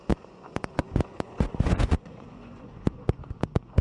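A string of firecrackers going off: rapid, irregular sharp bangs in bunches, with a short lull a little past the middle.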